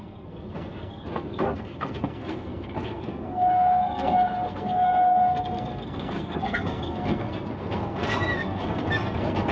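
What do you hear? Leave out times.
A narrow-gauge locomotive train running, its engine rumbling under a steady clatter and clanking of wheels and wagons on the rails.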